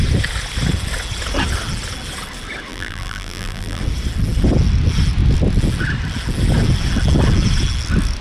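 Gusty wind buffeting the microphone, a rumbling roar that swells and falls, strongest about four and a half to seven and a half seconds in.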